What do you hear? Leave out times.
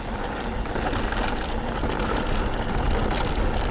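Mountain bike riding a trail at speed: wind rushing over the microphone and tyres running over the ground, with frequent rattles and knocks from the bike.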